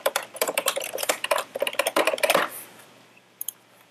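Typing on a computer keyboard: a quick run of keystrokes for about three seconds, then a couple of faint clicks near the end.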